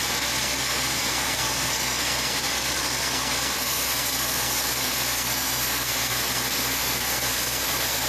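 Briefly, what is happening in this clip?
Large log band saw running steadily, an even, unbroken machine drone with no pauses.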